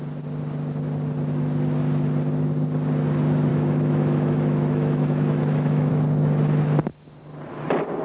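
Steady low electrical buzz with hiss from a VHS tape playback over silent title cards, cutting off abruptly about six and a half seconds in. After a click the film's soundtrack begins to rise near the end.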